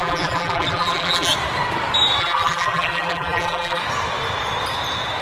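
Busy indoor volleyball hall: a steady din of many voices from players and spectators calling and chattering, with two sharp knocks, such as a volleyball being hit or bounced, about a second and a half and two seconds in.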